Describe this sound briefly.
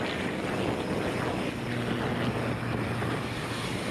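Dassault Falcon three-engine business jet taxiing, its turbofan engines running at low power with a steady whine over a wide rushing hiss.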